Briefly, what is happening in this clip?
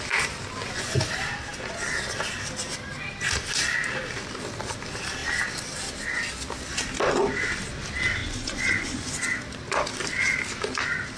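Hands crushing and crumbling chalk in a bed of chalk powder: soft crunches and sharp snaps at irregular intervals.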